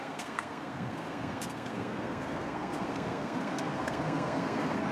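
Road traffic on a town street: a car's tyre and engine noise growing steadily louder as it approaches, with a few faint ticks over it.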